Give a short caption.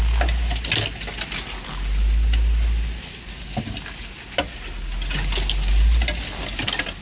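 Inside the cabin of a 4WD crawling over a rough bush track.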